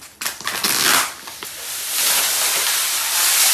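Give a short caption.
Meowtimes granular cat litter pouring out of a bag onto a heap of litter, a steady hissing rush of falling grains.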